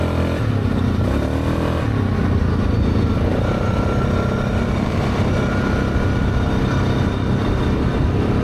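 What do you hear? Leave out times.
ATV engine running as the machine is ridden along a road, with the engine pitch rising and falling a couple of times as the throttle changes.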